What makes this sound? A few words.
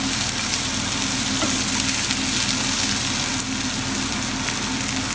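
frying pan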